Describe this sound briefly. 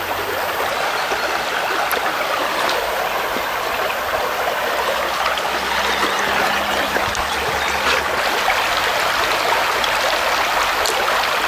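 Shallow stream running over stones, a steady burbling of water.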